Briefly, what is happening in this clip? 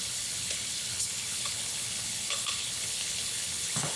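Onion, green pepper and garlic sizzling steadily in oil for a sofrito, with scattered sharp clicks and scrapes of a utensil stirring in the pot.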